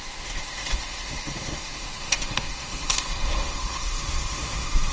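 Motorcycle engines running at low speed as the bikes ride off, with a steady low rumble.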